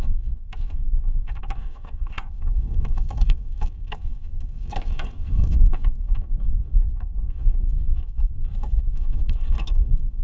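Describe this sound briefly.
Small clicks, taps and scrapes of a conduit fitting being worked by hand into a knockout hole in a sheet-metal electrical box. Under them runs a steady low rumble.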